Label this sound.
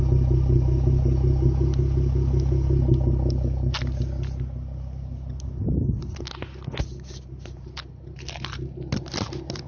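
car exhaust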